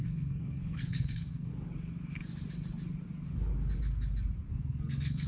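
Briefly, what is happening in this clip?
Frogs calling in a marsh: a low droning chorus that swells and eases in long stretches, with short rapid higher trills breaking in now and then.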